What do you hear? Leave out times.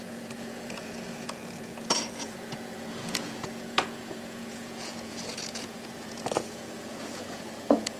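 Handling noise: short knocks, clicks and rustles as a suede skate shoe is moved and picked up off a wooden table and the camera is handled, over a steady low hum.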